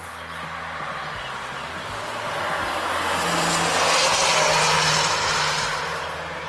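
A vehicle passing by: a steady engine hum with a rushing noise that grows louder to a peak about four seconds in, then fades away.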